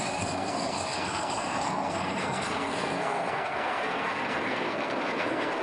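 Jet noise from a U.S. Navy Blue Angels F/A-18 Hornet's twin turbofan engines as it flies past. It is a steady, loud roar.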